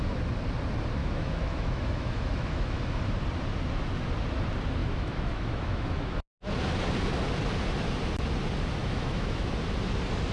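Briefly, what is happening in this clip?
Niagara Falls.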